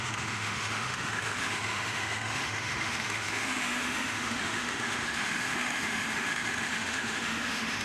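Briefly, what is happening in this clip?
Home-built road-marking removal machine with a small petrol engine running steadily while it grinds white road-marking paint off the road surface.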